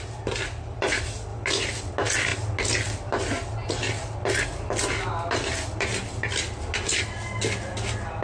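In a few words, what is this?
spatula stirring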